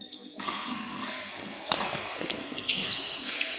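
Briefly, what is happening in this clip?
Badminton being played.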